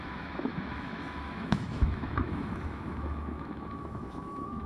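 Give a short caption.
Fireworks going off.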